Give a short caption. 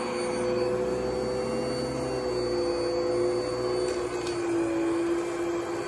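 Sanitaire by Electrolux upright vacuum cleaner running over carpet, a steady motor hum with a high whine.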